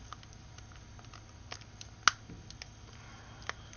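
Scattered light clicks and taps of small parts being handled, with one sharper click about two seconds in, over a low steady hum.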